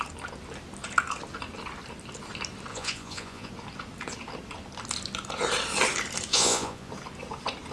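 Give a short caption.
Close-miked eating of grilled chicken dipped in chili sambal: biting into the meat and chewing with many small wet clicks.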